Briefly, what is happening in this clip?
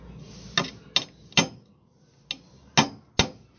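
A hammer tapping a nail held as a punch against a rusted bicycle bottom bracket.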